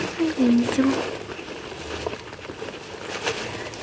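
A guinea pig eating hay: faint crunching and rustling of dry hay as it pulls and chews strands. A brief soft murmur of a voice comes in the first second.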